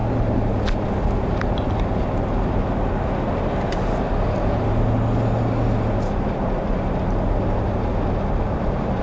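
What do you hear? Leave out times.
A car being driven, heard from inside the cabin: a steady low engine hum whose pitch shifts up and down a little with speed, over road noise.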